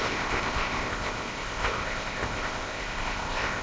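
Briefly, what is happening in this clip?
Water rushing and splashing around the bow of a Mistral Superlight windsurf board as it sails through light chop.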